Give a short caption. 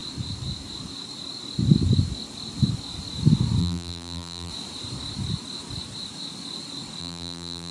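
An insect trilling steadily at a high pitch, a fast pulsing buzz that never stops.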